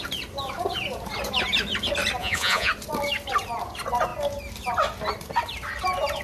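A flock of chickens clucking busily while feeding, many short calls overlapping. Scattered clicks of beaks pecking at mash in a metal bowl run underneath.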